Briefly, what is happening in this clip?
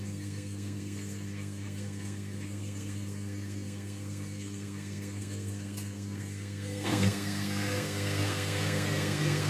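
Indesit front-loading washing machine with its drain pump humming steadily while the drum stands still.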